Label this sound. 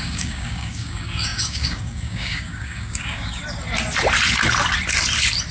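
water splash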